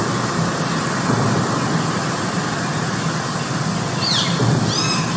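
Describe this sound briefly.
Steady engine and road noise of a pickup truck and a motorbike passing.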